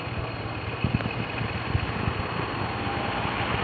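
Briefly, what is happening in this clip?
Steady road noise with a low engine hum, and a vehicle passing close by.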